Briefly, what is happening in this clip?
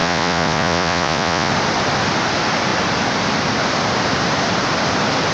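Fast mountain river rushing over rocks.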